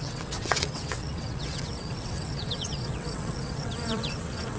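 Summer countryside ambience: insects chirping with a short high chirp repeated in an even rhythm, and a few quick falling chirps around the middle.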